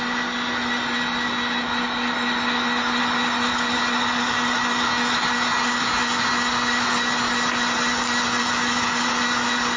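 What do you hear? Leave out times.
Electric heat gun running steadily, its blower rushing over a constant low hum, while it shrinks heat-shrink tubing.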